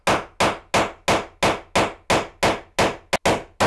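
Hammer blows knocking protruding nails back down into wooden framing, a steady run of about three strikes a second with a quick double strike a little past the middle.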